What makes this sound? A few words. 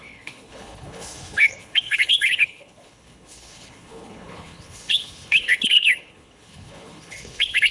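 red-whiskered bulbul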